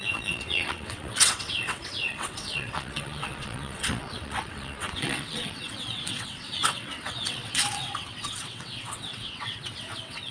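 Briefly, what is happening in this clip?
Close-up eating sounds: crunching of papad and chewing.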